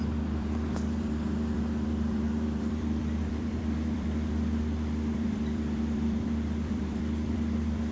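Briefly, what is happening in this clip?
A machine running steadily with a loud, unchanging low hum.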